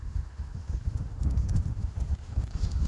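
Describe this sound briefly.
Wind buffeting an outdoor camera microphone, a low rumble that rises and falls in irregular gusts.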